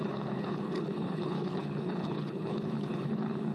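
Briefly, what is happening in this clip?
Off-road buggy engines running at a steady speed.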